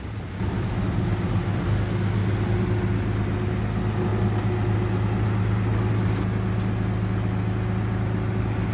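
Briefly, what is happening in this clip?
Heavy diesel engine running steadily at an even speed.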